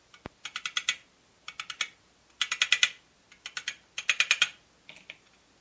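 Ratcheting screwdriver clicking in seven quick bursts of several clicks each as it is worked back and forth on a screw in the scale's metal housing, with one sharp single tick about half a second in.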